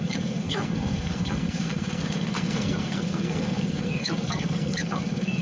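Lek chorus of displaying sharp-tailed grouse: many short clucks, cackles and squeaky chirps from different birds, over a steady low hum.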